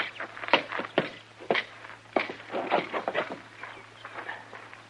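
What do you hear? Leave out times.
Radio-drama footsteps.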